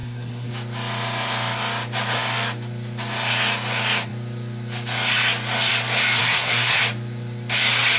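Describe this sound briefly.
A Baldor bench motor runs with a steady hum, driving a polishing wheel.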